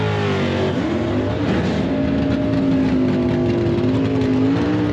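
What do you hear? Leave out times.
Drag racing cars' engines: a steady rumble.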